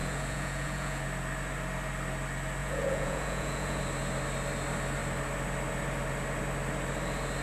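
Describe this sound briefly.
CNC lathe turning a large steel pump-impeller blank: a steady machine hum with a constant high whine from the spindle and cut.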